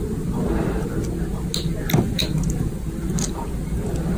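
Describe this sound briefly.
Utility-knife blade cutting into a bar of soft soap, giving a few sharp, crisp clicks.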